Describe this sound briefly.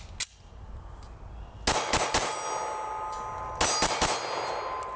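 9mm Glock 19 pistol shots, each hit making a steel silhouette target ring out.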